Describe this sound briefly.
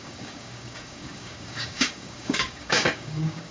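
Vintage Encon ceiling fan running with a faint low hum and scattered ticks, about five sharp clicks at uneven intervals.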